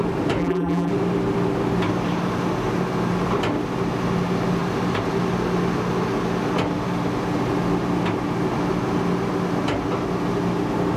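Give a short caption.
Wide belt sander running with a steady hum.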